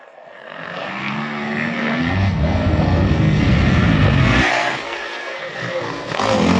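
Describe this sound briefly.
Motocross dirt bike engines revving hard as bikes go by on the track.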